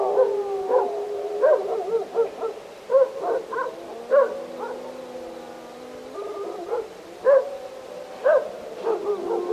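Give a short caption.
Several domestic dogs barking and howling together, heard from a medium distance: long, overlapping howls with frequent short barks throughout.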